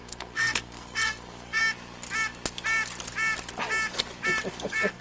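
Waterfowl calling: a series of about nine short honking calls, evenly spaced a little over half a second apart.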